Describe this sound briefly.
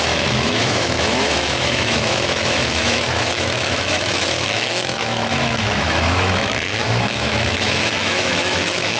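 Four-cylinder demolition derby cars revving their engines up and down as they ram one another.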